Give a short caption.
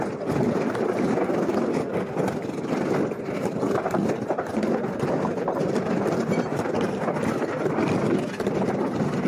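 A steady engine-like machinery drone at an even level throughout.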